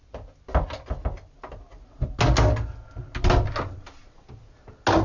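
Wood-veneer cupboard door on concealed hinges being swung open and shut: a series of short thuds and knocks about a second apart, with a loud one near the end.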